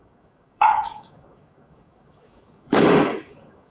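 Two short, sharp noises about two seconds apart, the second louder and fuller, each dying away within about half a second.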